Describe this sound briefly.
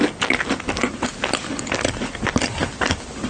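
Close-miked chewing of a mouthful of strawberry cake: a quick, irregular run of small mouth clicks and smacks.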